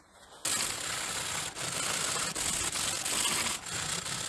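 Hand wire brush scrubbing a piece of steel rebar clamped in a bench vise, a dense scratchy rasp of quick back-and-forth strokes that starts about half a second in, pauses briefly twice, and stops just before the end.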